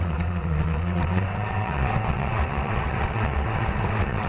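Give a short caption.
Two-stroke stock outboard racing engine on a hydroplane, running steadily at low speed, heard from onboard, with other race boats' outboards wavering in pitch behind it.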